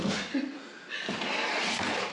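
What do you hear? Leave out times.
A cardboard box being opened by hand: the lid and flaps scrape and knock, with two sharp knocks.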